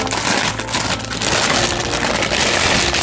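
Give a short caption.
Clear plastic wrapping crinkling and crackling as hands work it open.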